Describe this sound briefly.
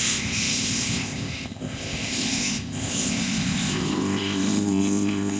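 Toyota 4K 1300cc four-cylinder engine of a converted Corolla beach buggy, held at high revs while the car slides around on sand. The revs drop briefly and climb back again many times.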